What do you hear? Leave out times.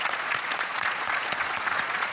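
Large audience applauding steadily, many hands clapping at once.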